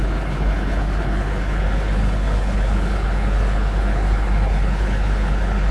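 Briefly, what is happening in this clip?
Steady background hum and hiss of room noise.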